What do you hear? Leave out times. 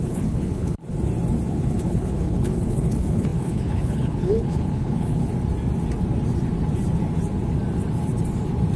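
Steady cabin noise of an Airbus A330 airliner in flight: a constant low rush of engine and airflow with a faint steady hum above it, broken by three brief drops in level.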